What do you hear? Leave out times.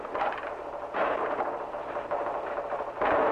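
Hammers pounding on a wooden house frame.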